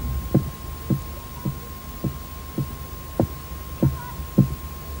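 Slow, even footsteps climbing wooden stairs, a soft thump a little under twice a second, with a faint steady high tone beneath.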